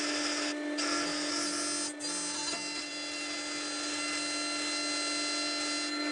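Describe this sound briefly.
SawStop table saw spinning a Diablo dado stack, running together with the shop dust collector.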